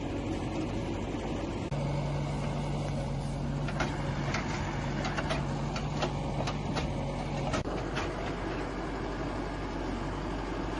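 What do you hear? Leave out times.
Farm tractor's diesel engine running steadily as its front-end loader lifts and dumps old hay bedding, with scattered clanks and knocks.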